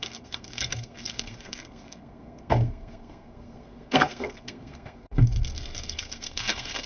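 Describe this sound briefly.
Foil trading-card pack wrappers crinkling and tearing, with cards being handled and tapped against each other, in irregular sharp crackles and rustles.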